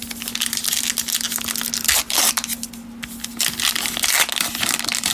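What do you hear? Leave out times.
A foil baseball card pack wrapper being torn open and peeled apart by hand.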